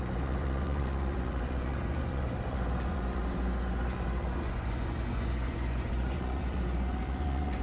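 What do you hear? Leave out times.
Kioti compact tractor's diesel engine running steadily.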